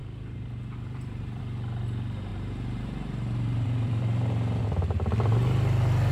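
ATV engine running as the loaded quad drives up and passes close, growing steadily louder, with the engine note shifting a few times with the throttle in the second half.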